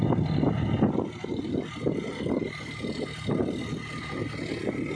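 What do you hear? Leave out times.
John Deere 5050 D tractor's three-cylinder diesel engine running steadily under load as the tractor works a rotavator through a flooded, muddy paddy field.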